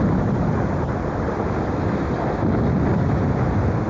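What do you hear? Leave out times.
A yacht exploding on the water.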